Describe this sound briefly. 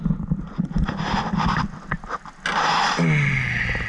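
Handling noises as a bluegill is picked up off the carpeted deck of an aluminium jon boat: scattered knocks, taps and scrapes.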